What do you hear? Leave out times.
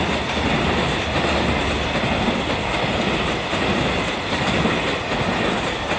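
A level-crossing warning bell rings with a steady tone while an EF210 electric locomotive-hauled container freight train comes near.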